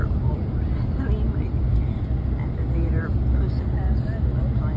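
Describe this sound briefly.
Steady low rumble of a moving road vehicle heard from inside: engine and tyre noise on the highway.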